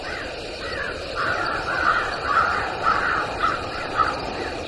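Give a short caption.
Crows cawing.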